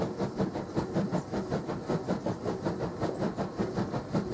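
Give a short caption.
Bulleid Battle of Britain class Pacific 34053 Sir Keith Park's three-cylinder exhaust chuffing under way, a fast, steady beat heard right beside the smokebox and chimney.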